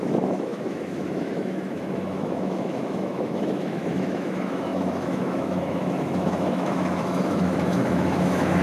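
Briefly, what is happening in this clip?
Kubota DC60 combine harvester's diesel engine running under load while it cuts and threshes rice: a steady mechanical drone that grows gradually louder as the machine comes closer.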